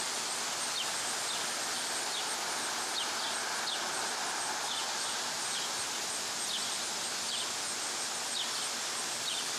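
Outdoor backyard ambience: a steady background hiss, with a bird giving short high chirps about once a second and a faint, high, pulsing insect trill.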